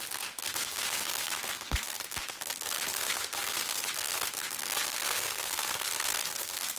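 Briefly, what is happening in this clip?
KeyStone Fireworks Mega Monster Grand Finale fountain firework spewing sparks.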